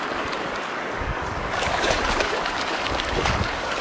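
Rushing river water, with wind buffeting the microphone from about a second in.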